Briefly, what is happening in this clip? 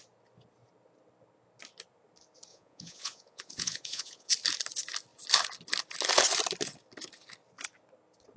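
Foil wrapper of a trading-card pack crinkled and torn open.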